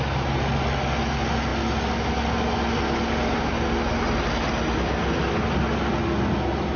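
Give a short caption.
Compact hydraulic excavator's diesel engine running steadily under load, with its hydraulics working as it lifts and swings a bucket of soil.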